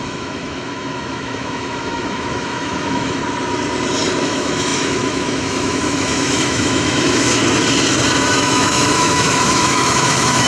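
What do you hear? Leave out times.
Canadian Pacific diesel freight locomotive approaching and passing.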